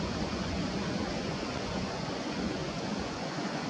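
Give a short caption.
Steady rushing noise of flowing water.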